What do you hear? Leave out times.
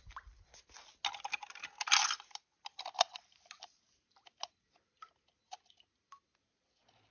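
Toy cars being handled and pushed over a rough surface.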